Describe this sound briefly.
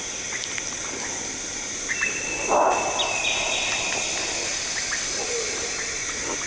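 Tropical forest ambience: a steady high-pitched insect drone.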